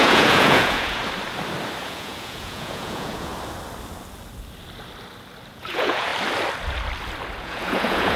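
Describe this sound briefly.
Ocean surf.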